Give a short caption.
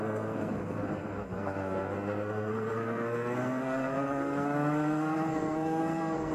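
Racing kart engine heard from on board at speed.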